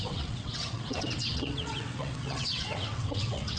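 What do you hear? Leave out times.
Domestic chickens clucking in a farmyard.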